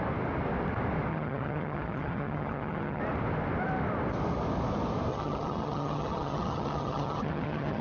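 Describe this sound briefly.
Loud, steady rushing of river whitewater rapids, with wind buffeting the camera microphone.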